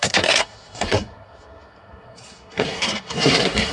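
Gear being shifted and pulled out of a motorhome's rear storage compartment: a few short bursts of clattering and rustling, then a longer stretch near the end.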